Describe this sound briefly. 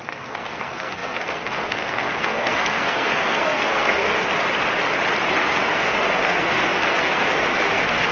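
Theatre audience applauding.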